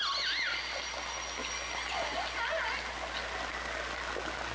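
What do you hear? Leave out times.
Orca calls.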